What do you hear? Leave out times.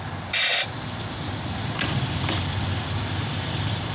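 Low, steady rumble of an approaching CSX freight train's diesel locomotives, slowly growing louder.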